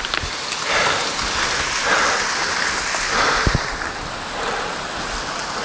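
A small waterfall splashing into a creek pool: a steady rush of falling water, with a soft low thump a little past halfway.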